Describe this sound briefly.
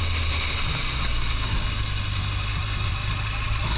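Suzuki GSX650F's inline-four engine heard from the rider's seat.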